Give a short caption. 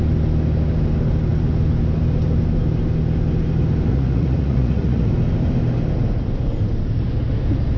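Semi truck's diesel engine running steadily, heard inside the cab while driving on the highway.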